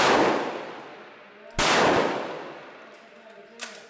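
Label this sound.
rifle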